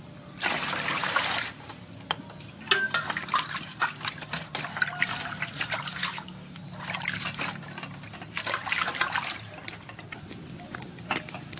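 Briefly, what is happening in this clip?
Water sloshing and splashing in a metal basin as live sea snails are rubbed and washed by hand. Many sharp clicks and knocks run through it, with louder spells of splashing now and then.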